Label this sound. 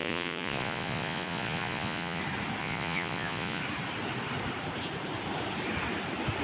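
water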